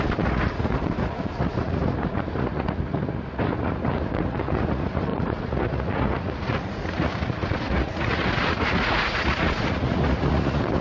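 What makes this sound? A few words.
wind noise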